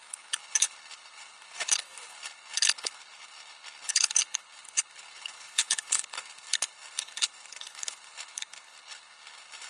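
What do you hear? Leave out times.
Metal measuring tools (an aluminium speed square, a steel rule and square, a tape measure) being picked up, set down and slid on a laminated board: scattered, irregular light clinks and taps.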